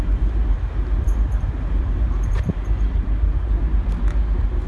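Diesel locomotive approaching slowly on a curve, hauling coaches: a steady low engine rumble. There is a brief click about halfway through.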